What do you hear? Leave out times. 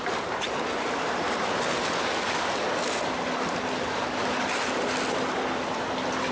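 Waterside harbour ambience: a steady wash of noise.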